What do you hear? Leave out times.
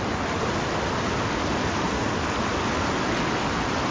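River rapids: a steady, unbroken rush of whitewater.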